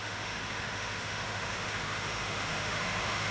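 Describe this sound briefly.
Massey Ferguson 375 tractor's four-cylinder diesel engine running steadily under load while ploughing dry soil.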